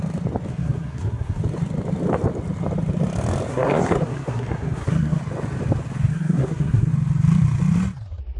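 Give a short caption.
Small quad ATV's engine running as it is ridden, with repeated throttle blips and revving surges.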